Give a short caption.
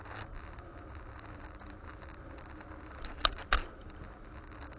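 A bicycle rolling along asphalt, heard from a camera on the bike.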